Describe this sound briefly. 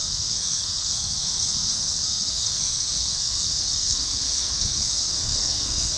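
Steady, high-pitched chorus of insects droning without a break, with wind rumbling on the microphone.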